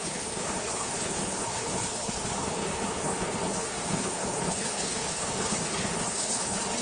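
Swing ride's drive machinery running steadily: a constant mechanical hum under an even rushing noise as the ride turns.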